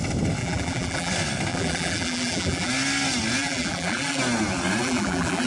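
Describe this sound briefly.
O.S. 55AX two-stroke glow engine of a HobbyKing Katana model plane running on the ground.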